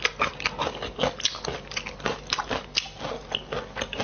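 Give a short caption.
Close-miked ASMR eating of spicy braised beef marrow bones.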